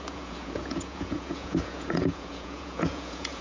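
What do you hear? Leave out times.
Handling noises from small objects moved about on a table: about nine scattered sharp clicks and knocks.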